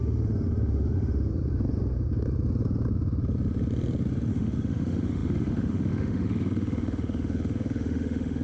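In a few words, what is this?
ATV engine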